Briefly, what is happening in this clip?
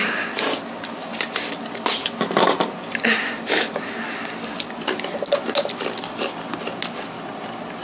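Takis rolled tortilla chips being bitten and chewed close by, with irregular sharp crunches and crackles.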